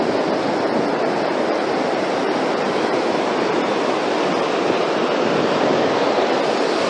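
Steady, unbroken outdoor rushing noise, even in level throughout, like surf or wind.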